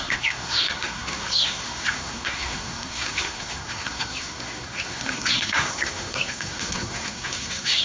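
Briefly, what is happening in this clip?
Young white broiler-type chickens peeping as they feed.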